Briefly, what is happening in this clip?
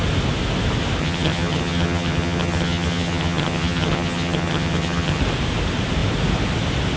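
Waterfall: water pouring over a rock ledge, a steady, unbroken rush that does not change.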